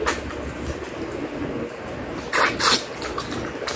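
Chewing crispy fried chicken close to the microphone: soft wet chewing with a few sharp crunches, the loudest two close together about two and a half seconds in.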